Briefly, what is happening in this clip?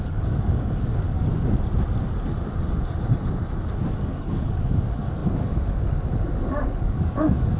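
Steady wind rumble on the microphone of a camera moving along with a cyclist on a road.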